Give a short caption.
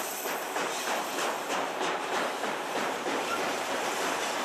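Freight train's cars rolling past close by: steel wheels clicking over rail joints in a rhythmic clatter, over a steady rumble and rattle of the autoracks and lumber-loaded flatcars.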